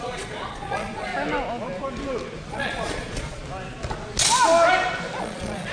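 Swords clashing in a single sharp strike that rings briefly, about three-quarters of the way through, over steady chatter from the hall.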